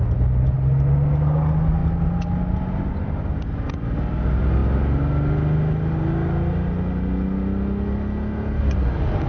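1967 Lamborghini 400 GT 2+2's V12 pulling under acceleration. Its pitch rises, drops back at a gear change about two and a half to three and a half seconds in, and rises again before falling off near the end.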